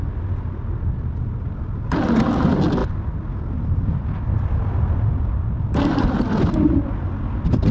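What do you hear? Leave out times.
Harbor Freight winch pulling a car up onto a steel trailer deck: a steady low motor drone, broken by scattered sharp clicks and clanks.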